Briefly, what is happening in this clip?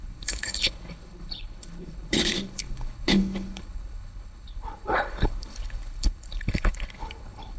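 Sharp clinks of metal tongs and a skimmer against the cauldron and the enamel platter as meat is served out.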